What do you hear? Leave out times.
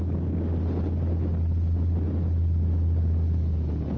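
Main battle tank driving across a field: a loud, deep engine drone with its running gear.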